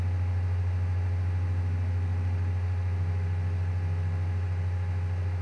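Steady low hum with fainter, higher steady tones above it.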